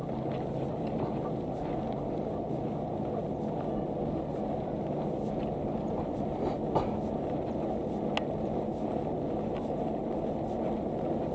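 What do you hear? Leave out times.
Steady low rumble of wind buffeting the camera microphone on a moving bicycle, with a faint steady hum underneath and a few light clicks.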